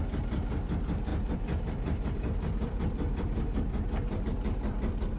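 Hand-cranked inboard engine of a wooden river boat idling with a rapid, even chugging beat.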